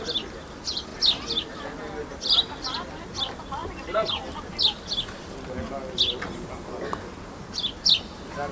Jaww, Bahreïn - "Three of Life" - Bahrain
"Three of Life"
Désert du Barhain
ambiance à "l'intérieur de l'arbre" et de son foisonnement de branches
المحافظة الجنوبية, البحرين